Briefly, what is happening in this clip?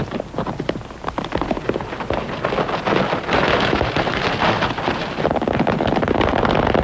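A horse-drawn stagecoach team galloping off.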